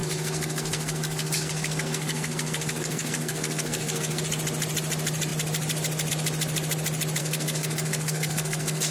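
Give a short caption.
Four-lane V-fold hand towel folding machine running steadily in production: a constant low hum under a fast, even clatter.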